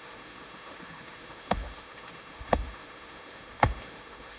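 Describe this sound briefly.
Sharp knocks of a hand tool striking wood: a few spaced strikes.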